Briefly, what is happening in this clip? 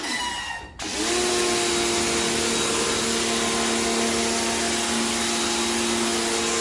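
Pressure washer running: a steady motor hum under the hiss of the water jet.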